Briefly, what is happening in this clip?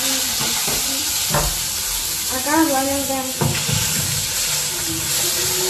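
Beef burger patty frying in a pan with a steady sizzle, with a few light clicks of a utensil against the pan.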